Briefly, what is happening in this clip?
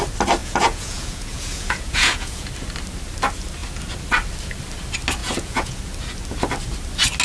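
Pencil lead scratching on paper as lines are ruled along a steel ruler: a string of short, irregular strokes, some longer than others, over a low steady hum.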